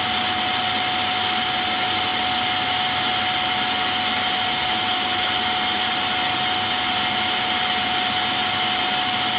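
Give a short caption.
Electric vacuum cleaner running steadily, an even rushing noise with a constant whine.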